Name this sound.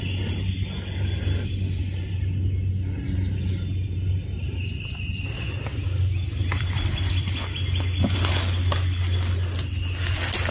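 forest ambience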